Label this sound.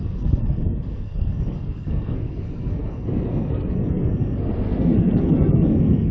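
fire truck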